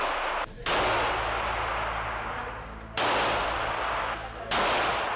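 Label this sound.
pistol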